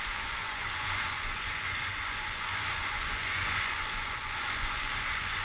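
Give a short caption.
Skis running fast over groomed snow, with wind rushing over the camera's microphone.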